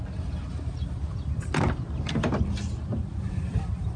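Isuzu NPR truck's cab door being opened: a sharp latch click a little under two seconds in, then two lighter clicks, over a steady low rumble.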